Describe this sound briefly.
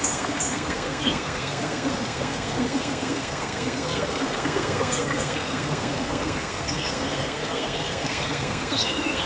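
A rocky stream burbling steadily over and between boulders.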